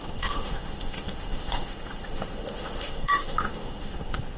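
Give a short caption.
Wooden chopsticks mixing wide Chinese glass noodles through a wet, spicy sauce in a bowl: irregular clicks and wet, sticky slaps as the noodles are lifted and turned.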